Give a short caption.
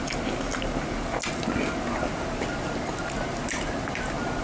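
A person chewing a mouthful of biryani rice, with about a dozen wet mouth smacks and clicks at irregular intervals.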